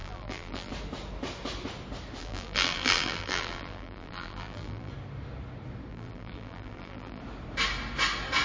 Victoria Square, London. - Victoria Square Building Work.
Victoria Square is usually a quiet spot in the middle of London. However, on this occasion there was building work taking place at one of the properties. Also one or two impatient drivers. Zoom H2n.
Westminster, London, UK, 30 June 2017